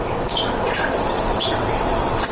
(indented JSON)
{
  "title": "Pilėnų g., Ringaudai, Lithuania - Water dripping inside manhole",
  "date": "2021-01-21 19:42:00",
  "description": "Recording of a manhole on the side of a street. Large amount of snow was melting and dripping, droplets reverberating inside. Distant highway hum and occasional passing car can also be heard. In the end, a car passes by at higher speed, smearing the microphones with snow. Recorded with ZOOM H5.",
  "latitude": "54.88",
  "longitude": "23.81",
  "altitude": "79",
  "timezone": "Europe/Vilnius"
}